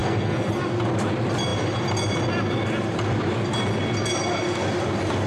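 Taiko drum ensemble playing chu-daiko barrel drums with wooden bachi sticks in a fast, dense, continuous run of strokes. A bright metallic ringing comes in every couple of seconds over the drums.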